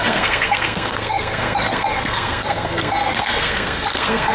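Cowbells on a herd of cattle clanking irregularly as the cows walk.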